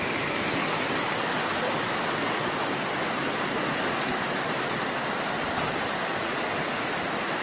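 Shallow stream cascading over layered rock ledges in small falls: a steady rushing of water.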